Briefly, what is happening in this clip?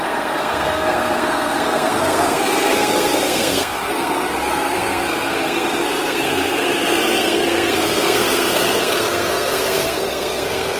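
Tongde 1/16-scale M60A3 RC tank driving across a hardwood floor. Its electric drive motors and gearboxes whine over a steady drone, the pitch rising and falling as it changes speed.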